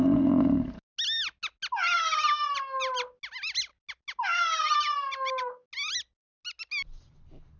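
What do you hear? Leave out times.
A run of different animal calls: a low call, two high wavering calls that fall steeply in pitch, a string of short sharp dog yips and barks, two long bleats.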